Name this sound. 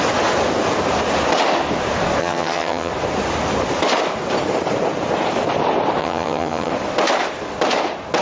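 wind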